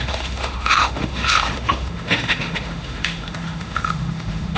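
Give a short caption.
Biting and chewing crispy KFC Golden Egg Crunch fried chicken, the coating crunching and crackling in short, irregular snaps, with the chicken torn apart by hand.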